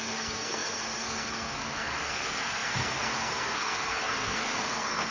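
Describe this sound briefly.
Steady street traffic noise with cars passing.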